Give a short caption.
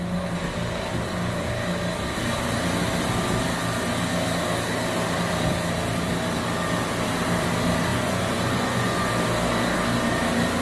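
A rack of supermarket refrigeration compressors running together in the motor room.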